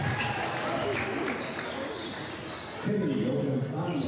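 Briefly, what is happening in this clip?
Basketball dribbling and bouncing on a hardwood gym floor during play, with indistinct shouting from players and spectators, all echoing in a large gym.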